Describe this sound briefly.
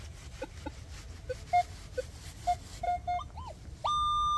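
Metal detector giving short, irregular low beeps as the coil is swept.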